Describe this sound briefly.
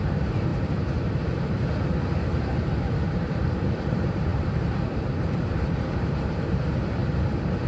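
Steady low rumble of a TGV high-speed train running at speed, heard from inside the passenger cabin, with no change in level throughout.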